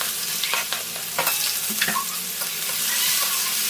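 Sliced onions frying in hot oil in a metal kadai: a steady sizzle, with a few sharp scrapes and clinks of the knife and spatula against the pan as the onions are pushed in and stirred.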